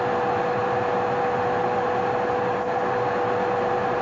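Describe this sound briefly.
Steady flight-deck noise of a jet aircraft in flight: an even rush of air with a constant mid-pitched hum running through it.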